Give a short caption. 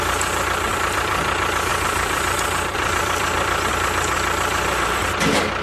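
A model tractor's engine running steadily, a constant even drone with a steady hum and no change in speed.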